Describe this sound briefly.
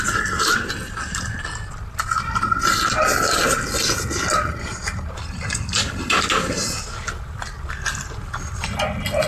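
Close mouth sounds of several people eating rice and beef curry by hand: chewing with frequent wet smacks and clicks.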